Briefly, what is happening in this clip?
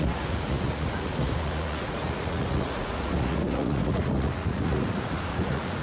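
Wind buffeting the camera's microphone in wet, stormy weather, a rough rumbling noise that comes in gusts.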